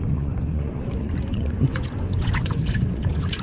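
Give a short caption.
Steady rush of river water.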